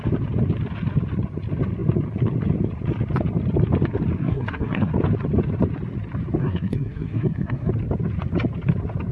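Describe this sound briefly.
Wind buffeting the microphone: a loud, unpitched low rumble with constant flutter and gusty surges.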